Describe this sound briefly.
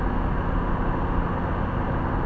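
Car driving, heard from inside the cabin: steady engine and tyre noise on the road.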